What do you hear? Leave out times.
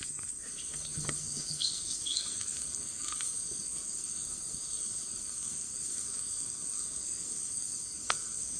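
Steady high-pitched drone of forest insects.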